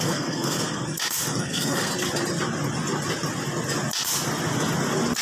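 Pneumatic upholstery staple gun firing staples into a motorcycle seat base as the vinyl cover is fastened: several sharp shots at uneven intervals.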